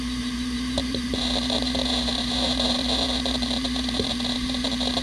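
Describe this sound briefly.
A Hitachi Ultrastar 15K300 SAS hard drive spinning at 15,000 RPM with a steady high whine and hiss, its heads seeking busily in dense, irregular ticking and chattering as the operating system loads. The drive is in good health.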